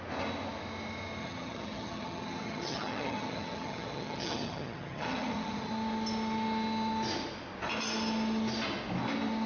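Tonon Simplex loading crane and its metal hooks at work: several sharp metal clanks and knocks over a loud, steady machinery noise. A motor hum comes and goes in spells of a second or two in the second half, as the crane drive runs.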